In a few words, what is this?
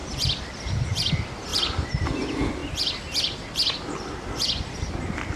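bird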